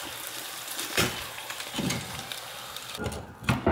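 Metal tongs turning hot pork ribs in an air fryer basket: a faint sizzle with a click about a second in and a few sharper clicks and knocks of metal on the basket near the end.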